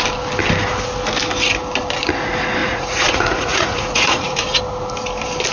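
Soft rustling of paper and fabric ribbon, with a few light taps and ticks, as a ribbon with a card tag is tied around a small handmade paper journal. A faint steady hum runs underneath.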